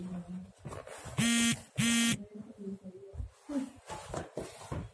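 Two short, loud buzzing beeps, each held steady for under half a second, about half a second apart. Around them, plastic packaging rustles and crinkles as a boxed item is handled.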